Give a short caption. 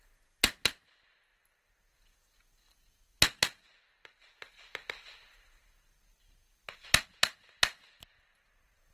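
Gunshots from a shooter running a 3 Gun stage.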